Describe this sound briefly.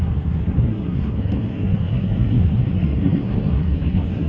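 Steady low rumble of wind buffeting the microphone, mixed with the continuous rush of breaking sea surf.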